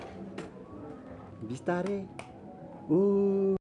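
People's voices in short calls, one held for most of a second near the end, with a few sharp clicks between them. The sound drops out abruptly at the very end.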